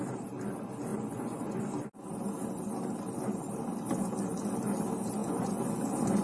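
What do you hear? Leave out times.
Tabletop wet grinder running steadily, its stone rollers turning in the drum and grinding soaked urad dal into batter.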